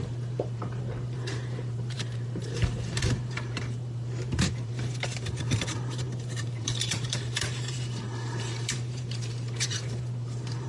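Craft dies, clear plastic, paper and tape handled on a craft mat: scattered light clicks and taps, the sharpest a third of the way in and again about two-thirds in, over a steady low hum.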